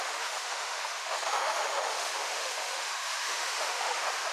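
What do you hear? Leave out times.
Wind and small waves washing on a shore.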